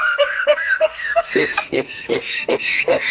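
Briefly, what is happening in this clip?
High-pitched giggling laughter.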